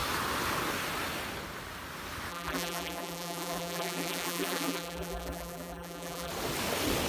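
Small waves breaking and washing up over a sandy beach, the surf swelling and fading every few seconds and loudest about four and a half seconds in.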